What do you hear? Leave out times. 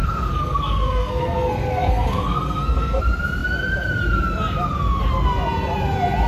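Emergency-vehicle sirens over steady city traffic rumble.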